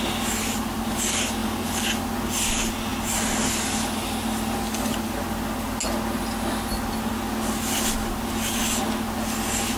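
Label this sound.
cat brushing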